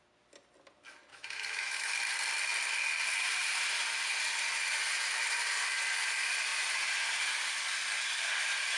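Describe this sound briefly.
Late-1920s Lionel Standard Gauge #380 electric toy locomotive running around a loop of track: the steady running noise of its electric motor, gears and wheels on the rails.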